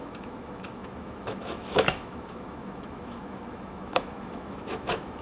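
Fingers picking at and peeling a paper seal sticker off a cardboard box: faint scattered ticks and short scrapes, the loudest about two seconds in.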